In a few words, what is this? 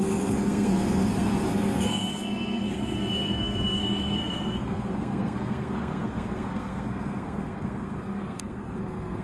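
road vehicle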